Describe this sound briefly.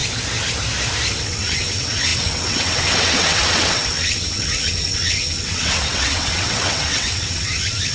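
Insects calling.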